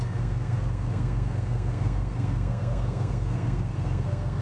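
Dive boat's inboard engines running steadily underway, a low drone with a slow throb about twice a second, over the rush of water and wind.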